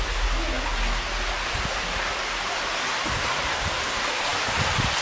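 Steady hiss of running water inside a limestone cave, like rain or a small waterfall, with a few low thumps near the end.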